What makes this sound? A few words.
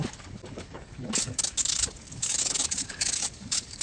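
spray can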